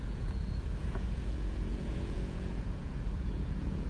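Steady low rumble of road traffic, with a faint click about a second in.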